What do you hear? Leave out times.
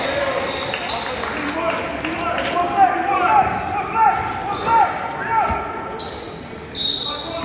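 Basketball being dribbled on a hardwood court in a large gymnasium during live play, repeated knocks of the ball, with players and spectators calling out.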